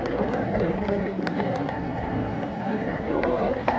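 Outdoor crowd of parade spectators and marchers, many voices talking and calling at once, with scattered short sharp clicks.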